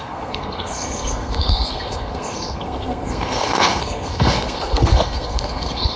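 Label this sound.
birds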